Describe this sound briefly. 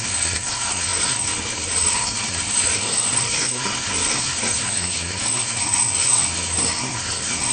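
Motor yacht running at cruising speed: a steady, loud engine drone with wind and water rushing past the hull.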